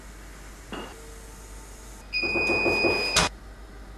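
Electric motor of a scissor car lift running for about a second, a steady whine with a high tone, cutting off with a click.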